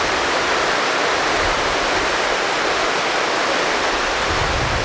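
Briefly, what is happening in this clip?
Rushing water of a fast stream, a steady continuous rush.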